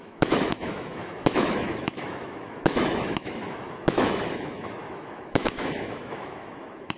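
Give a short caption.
A 30 mm 25-shot fireworks cake (Setti Fireworks Big Five) firing shot after shot.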